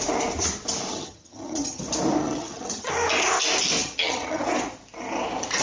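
A Yorkshire terrier and her puppies growling in play, in a run of short rasping bursts with brief pauses between them.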